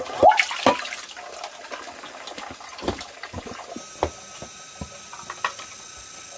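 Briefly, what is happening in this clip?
Scattered clicks and knocks with a short rushing noise early on.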